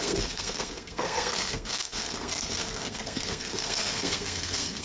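Clear plastic polybag crinkling and rustling in irregular crackles as a packed T-shirt is handled and slid out of it.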